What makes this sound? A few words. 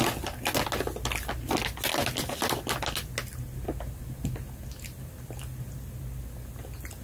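chewing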